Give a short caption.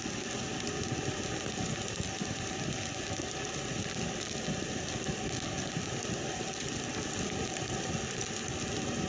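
Wood campfire burning: a steady hiss of flames with irregular crackles and sharp pops from the logs, a few louder pops standing out.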